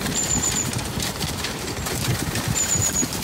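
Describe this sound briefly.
Zwartbles sheep eating rolled barley from a trough, a faint irregular run of small crunches and clicks as they chew.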